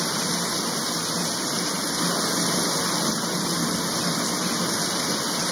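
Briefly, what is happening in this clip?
Steady rain falling, an even hiss with no single drops standing out.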